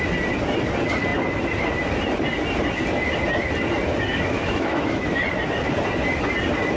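E231-0 series electric commuter train running at speed, heard from inside its leading car: a steady rumble of wheels on rail with a thin, slightly wavering high whine over it and a few faint knocks from the track.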